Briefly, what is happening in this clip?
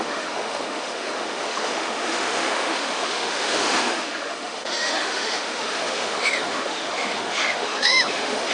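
Gulls calling over surf.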